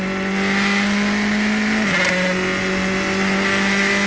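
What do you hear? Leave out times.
Formula 3 car's engine heard onboard. It first slows and downshifts.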